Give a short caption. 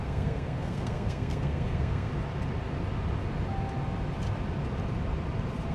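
Steady low hum and hiss of an Airbus A320neo cockpit standing on the ground.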